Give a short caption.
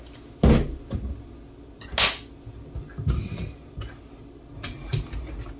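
Sheet-metal top plate being fitted onto a Toshiba e-Studio copier's fuser unit: a string of irregular clicks and knocks of metal on the frame.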